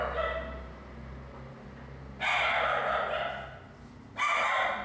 Inside the apartment, staircase, Dog barking, Traffic sound
Zoom H2n MS+XY